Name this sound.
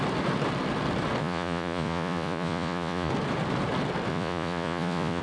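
rain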